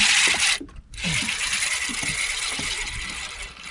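Saltwater spinning reel cranked to bring in a hooked fish: a short burst of reeling, a brief stop about a second in, then about three seconds of steady reeling with the fine rapid clicking of the reel's gears.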